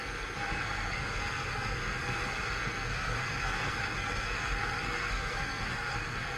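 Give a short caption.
Engine of a Peugeot Vivacity 50cc scooter, derestricted with a changed variator and rollers, running steadily while riding.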